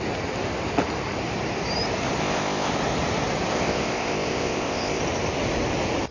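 Steady, even rushing noise of outdoor ambience that cuts in just after the start and cuts off abruptly about a second before the end, with a single click about half a second in.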